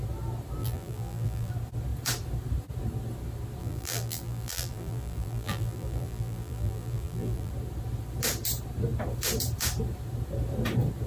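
Scissor blades snipping through wet hair: faint, sharp snips, a few spaced out and then a quick run of several near the end.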